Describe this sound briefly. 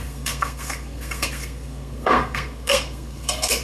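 A handful of light, sharp clicks and knocks from things being handled in a kitchen, spread unevenly.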